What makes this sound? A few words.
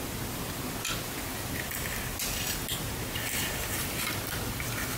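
clicks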